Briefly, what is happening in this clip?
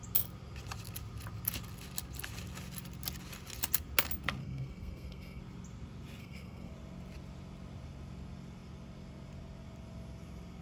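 90% silver Roosevelt dimes clinking against each other as they are handled and picked out of an opened paper bank roll.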